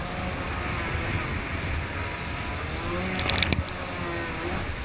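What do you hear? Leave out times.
Kawasaki JS550 stand-up jet ski's two-stroke twin engine running at speed, its pitch rising and falling as the throttle changes over the rush of water and spray.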